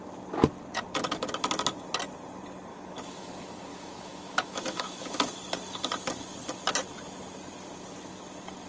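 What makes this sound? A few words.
frying food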